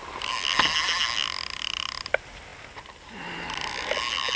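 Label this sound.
fishing reel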